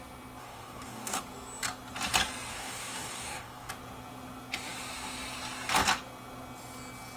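HD DVD drive mechanism powering up: a string of faint clicks and short motor whirs as the loading tray moves and the optical pickup sled resets, with the loudest clunk about five and a half seconds in.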